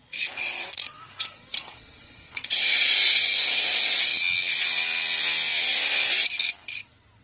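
Homemade battery-powered mini grinder, a small DC motor with a cutting disc, grinding into a steel nail with a high, harsh screech: a few short touches, then a steady cut of about four seconds, two more brief touches, and it stops near the end.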